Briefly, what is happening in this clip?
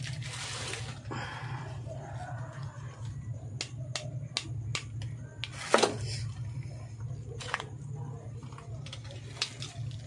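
Hands moving copper-wound coils and ferrite-ring parts about on a plastic sheet: scattered sharp clicks and crinkling.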